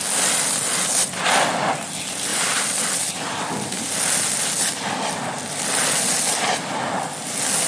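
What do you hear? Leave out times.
Hands scooping, squeezing and crumbling dry, gritty cement dust, a loud gritty crunching and hiss of grit and powder pouring through the fingers.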